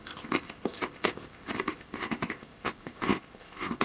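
A person chewing thick crinkle-cut potato crisps: a run of faint, irregular crunches.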